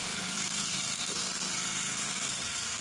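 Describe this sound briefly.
Skewered chicken tikka pieces sizzling as they fry in hot oil in a pan.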